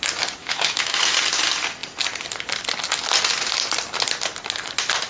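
Small clear plastic parts bag crinkling in the hands, handled and opened in a rapid run of irregular crackles.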